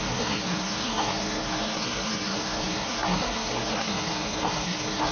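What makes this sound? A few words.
electrical hum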